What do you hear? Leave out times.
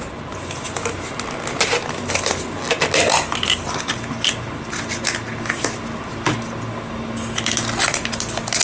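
Small clear plastic jewellery bag and paper card being handled by hand.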